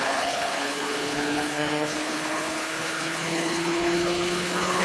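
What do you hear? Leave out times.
Race car's engine heard from inside the cabin, revs climbing slowly in long pulls under full throttle.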